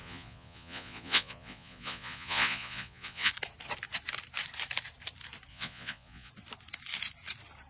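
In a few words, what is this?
banana leaves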